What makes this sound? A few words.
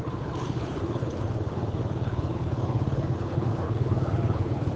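vehicle engine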